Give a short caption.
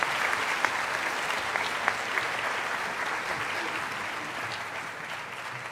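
A large audience applauding.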